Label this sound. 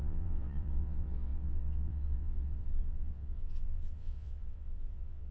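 car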